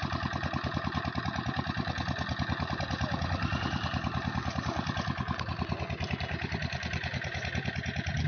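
A small engine running steadily, with a fast, even low pulse.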